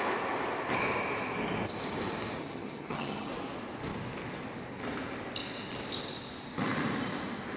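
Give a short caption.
Badminton rally.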